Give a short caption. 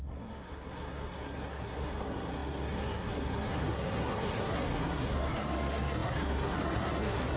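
Wind rushing past the open door of a small jump plane at altitude, over the steady drone of its engine.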